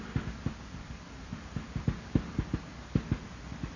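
Marker pen tapping and knocking on a whiteboard as characters are written: a string of soft, irregular low taps, a few each second.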